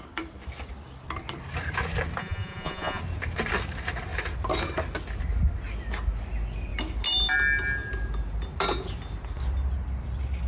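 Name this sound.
kitchenware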